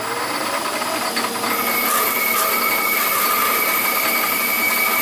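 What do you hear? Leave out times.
Small metal lathe running while a twist drill bores into a spinning brass bar.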